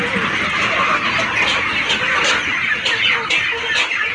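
Kampung chickens (Indonesian native chickens) clucking and squawking, a rapid run of short, sharp calls.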